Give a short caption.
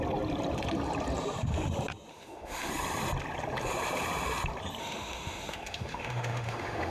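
Muffled underwater noise heard through an action camera's waterproof housing.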